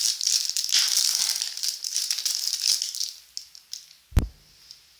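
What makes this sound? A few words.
plastic packaging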